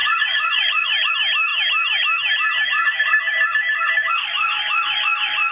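NOAA weather radio sounding its alert siren for a severe thunderstorm warning: rapid falling sweeps, about four a second, over steady tones, one of which changes about four and a half seconds in.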